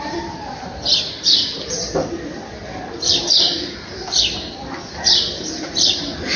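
Small birds chirping faintly: short, high chirps that fall in pitch, often in quick pairs, about one every second.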